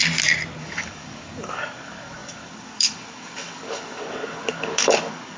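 Small sharp plastic clicks and taps from handling an N gauge model locomotive as its body shell comes free of the chassis. A few clicks come at the start, one about 2.5 seconds in, and the loudest pair about 4.5 seconds in.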